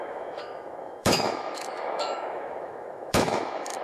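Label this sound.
revolver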